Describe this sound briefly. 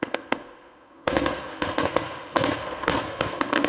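Aerial firework shells bursting in quick volleys of sharp bangs, each bang tailing off into a fading rumble, with brief lulls between volleys.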